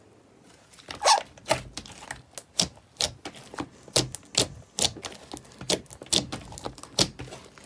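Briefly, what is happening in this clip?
Hands pressing and squishing slime, with trapped air popping out in quick, crackling clicks.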